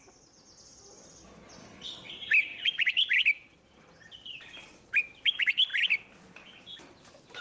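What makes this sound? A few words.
bulbul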